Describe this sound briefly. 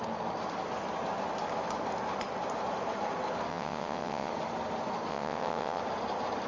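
Kearney & Trecker No. 2 milling machine running steadily with a large face mill spinning, for a light pass on a stainless steel part. The sound starts just as the machine gets going.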